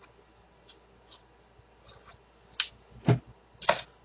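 Handling clicks and taps as stiff cardstock petals and glue are worked on a craft surface: a few faint ticks, then three short louder taps in the second half, the middle one a dull thump.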